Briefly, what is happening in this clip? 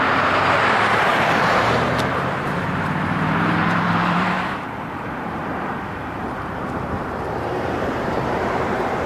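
Road traffic.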